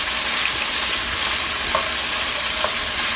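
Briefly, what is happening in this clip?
Boneless chicken thigh pieces sizzling steadily in a nonstick frying pan, with a few light clicks of tongs against the pan as the pieces are turned.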